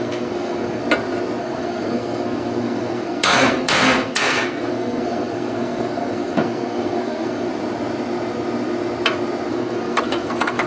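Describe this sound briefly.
Hammer striking a punch set in a control arm's steel bushing shell to beat the shell out. The blows are scattered.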